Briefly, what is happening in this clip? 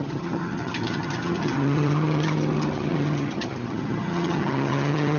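Pontiac GTO's V8 under hard acceleration, heard from inside the cabin.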